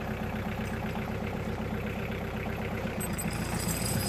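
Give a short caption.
Kioti DK45 tractor's diesel engine idling steadily, with steel tire chains clinking and rattling now and then as they are pulled and straightened around the rear tire.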